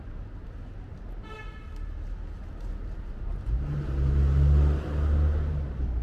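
A short car horn toot about one and a half seconds in. A few seconds later a motor vehicle passes close by, its engine a loud, low, steady sound lasting about two and a half seconds, over street traffic noise.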